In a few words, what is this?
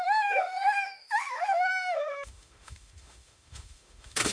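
dog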